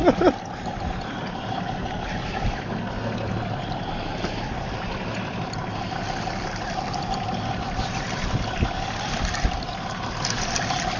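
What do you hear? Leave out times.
Spinning reel being cranked steadily to retrieve a lure, a continuous slightly wavering whir, over wind buffeting the microphone and sea slapping at the boat.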